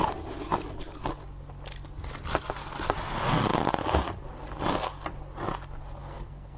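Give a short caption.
Crushed ice being chewed and crunched, a dense run of sharp, crackly crunches.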